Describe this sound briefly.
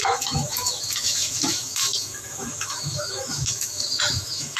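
Steel spoon clinking and scraping against a small steel pan while stirring dried red chillies frying in oil. The sound comes as scattered sharp ticks.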